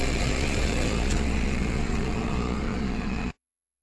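JCB 432ZX wheel loader's diesel engine running steadily, after a no-start traced to a failed stop solenoid (stop coil) on the fuel injection pump. The sound cuts off suddenly near the end.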